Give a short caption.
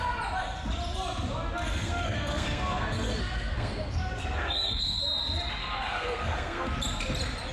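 Basketball game on a hardwood court in a large echoing hall: the ball bouncing, sneakers giving short squeaks on the floor a few times, and background chatter and calls from players and spectators.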